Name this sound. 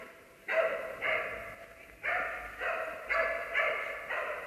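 dog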